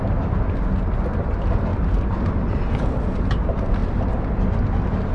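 Steady low outdoor rumble and hiss with a few faint clicks and knocks.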